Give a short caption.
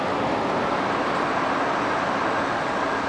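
Steady airport apron noise.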